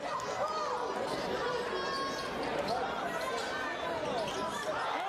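Basketball game sounds on a gym court: a basketball bouncing and sneakers squeaking on the hardwood floor, with players' and spectators' voices.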